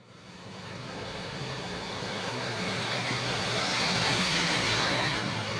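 A car driving up, its engine and tyre noise growing louder over the first second and then holding steady.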